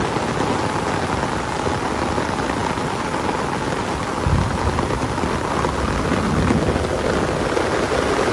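Steady rain falling, with a low rumble coming in about halfway through.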